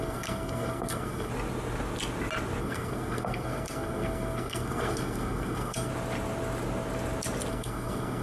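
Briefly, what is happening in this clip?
A man chewing king crab meat close to the microphone: scattered short mouth clicks and smacks over a steady low hum.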